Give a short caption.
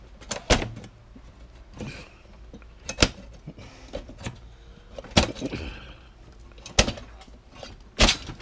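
Irregular metallic knocks, clanks and rattles from the sheet-metal cooktop and burner pans of an electric stove as its wiring is pulled and tugged free by hand.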